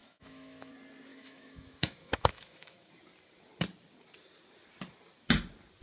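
A small ball bouncing, giving sharp knocks: a quick run of three about two seconds in, a single one near four seconds, then the loudest pair near the end.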